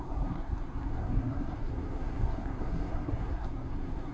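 Adventure motorcycle riding at a steady pace: the engine runs evenly under a constant rush of road noise.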